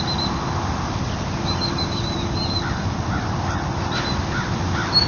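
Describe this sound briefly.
Short single blasts of a dog-training whistle.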